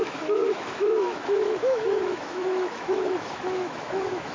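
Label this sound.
bird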